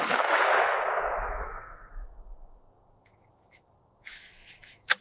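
A single shot from a .243 Winchester Remington Model 700 bolt-action rifle just after the start, its echo rolling away over about two seconds. Near the end come a few sharp metallic clicks and short scraping sounds.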